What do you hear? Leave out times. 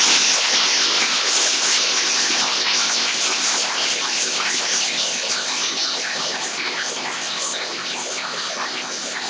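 Loud, steady static hiss, like white noise, with no other sound standing out from it.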